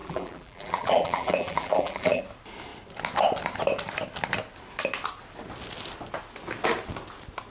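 Hand pump gun for cupping therapy being worked on plastic suction cups, drawing air out to set them on the skin: runs of quick clicking pump strokes, a burst about half a second in and another about three seconds in, with a few single clicks later.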